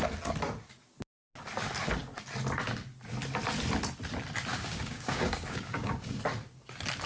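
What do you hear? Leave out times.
Plastic wrappers of Ritter Sport mini chocolate bars rustling and clattering as handfuls of the bars are scooped and shuffled in paper boxes.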